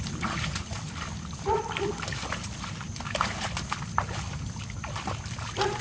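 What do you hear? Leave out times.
Doberman puppy digging frantically in a muddy puddle with its front paws: a continuous run of wet slaps, splashes and sloshing mud.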